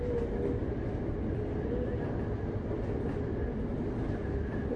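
Interior running noise of a Toei 5300-series subway car on the move: a steady, loud low rumble of wheels on rail, with faint light clicks of the rail joints.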